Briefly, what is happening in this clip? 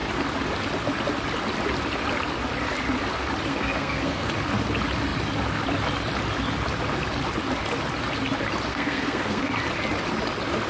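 Flowing river water heard through an underwater camera: a steady, even rushing of current over a stony riverbed.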